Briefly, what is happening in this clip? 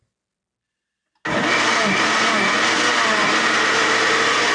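A few short knocks and clicks.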